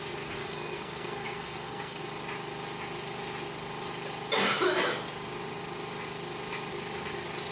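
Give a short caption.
Film projector running steadily, its motor and intermittent film mechanism making a continuous rapid mechanical clatter with a fixed hum.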